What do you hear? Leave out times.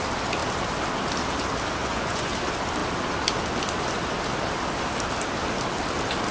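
Steady rain falling without letup, with scattered single drops ticking sharply close by.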